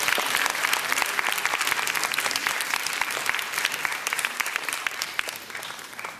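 Audience applauding, a dense patter of many hands clapping that thins out and dies away over the last couple of seconds.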